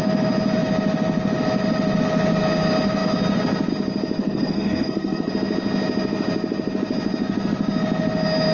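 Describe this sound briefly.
Small aircraft heard from inside the cabin in flight: a loud, steady drone of engine and blades with a constant whine over it.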